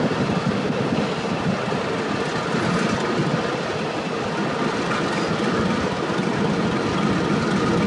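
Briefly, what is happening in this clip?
Dongfeng diesel locomotive engines running, heard through a train window, over a steady rumble of rail noise.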